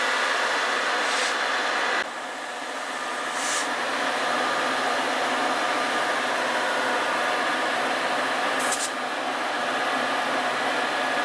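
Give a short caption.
Metra EMD F40PH diesel locomotive running at a steady, high engine speed with a loud, even drone and whine, the way these units run to supply head-end power to the passenger cars. A few brief high hisses break in now and then.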